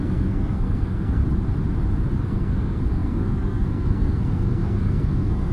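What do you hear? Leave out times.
Steady low rumble of a car's tyres and engine heard from inside the cabin while cruising on a motorway, with a faint even hum.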